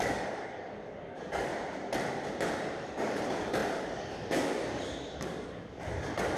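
Squash rally: the ball cracks off the rackets and the court walls in a quick run of sharp hits, about one or two a second, each echoing in the enclosed court.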